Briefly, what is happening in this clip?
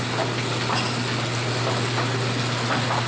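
Motorized overhead garage door opening: a steady motor hum with clicks and rattles from the moving door.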